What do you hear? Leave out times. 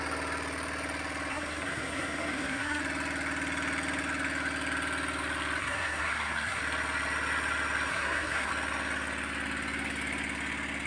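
Toyota 4E-FTE 1.3-litre turbocharged four-cylinder engine, with a TD05 turbo and open, unmuffled exhaust pipes, idling steadily on its first run after being built.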